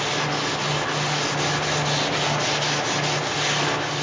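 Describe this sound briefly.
Hand sanding of a wood surface: sandpaper rubbed back and forth in a steady run of repeated strokes.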